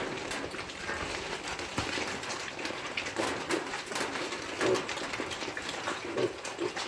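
A group of piglets feeding, giving short, low grunts at irregular intervals over a constant rustle with scattered clicks.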